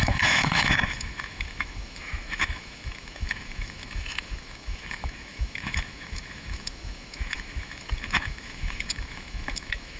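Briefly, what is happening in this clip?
Hiker's footsteps on dry grass, pine needles and rocky ground.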